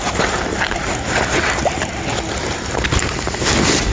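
Wind buffeting the microphone, with a loud swish about four seconds in as a fishing rod is swung into a cast.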